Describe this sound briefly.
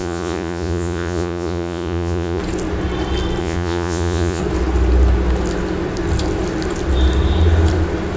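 Fingers squishing and mixing rice with prawn and potato curry on a steel plate: wet squelching with scattered small clicks over a steady low hum.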